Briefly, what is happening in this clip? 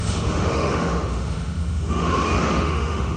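A man breathing heavily through the nose while moving through yoga poses.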